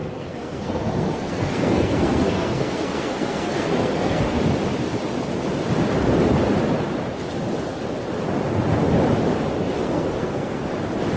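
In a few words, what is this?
ocean waves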